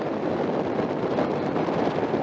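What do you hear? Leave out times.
Steady rushing noise of a vehicle under way, with wind on the microphone, swelling and easing slightly.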